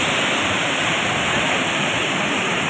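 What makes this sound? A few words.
weir overflow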